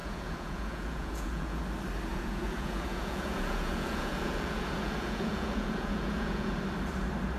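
Steady low vehicle rumble heard from inside a car, with a faint hum that holds its pitch.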